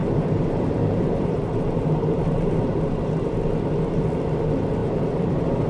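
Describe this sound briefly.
Steady road noise of a car cruising on an expressway: a loud, even drone of tyres on asphalt with a low engine hum.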